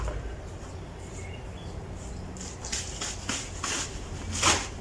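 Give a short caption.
Scattered knocks and clatters with a few brief scraping rustles.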